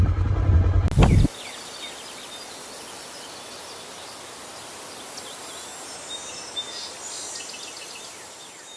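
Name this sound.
vehicle engine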